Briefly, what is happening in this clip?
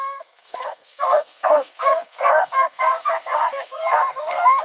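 A pack of beagles yipping and baying in fast, overlapping calls, working quarry holed up in thick cover.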